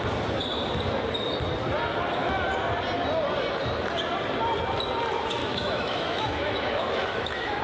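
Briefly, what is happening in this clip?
A basketball dribbled on a hardwood gym floor during live play, against a steady din of crowd chatter and shouts ringing through the gym.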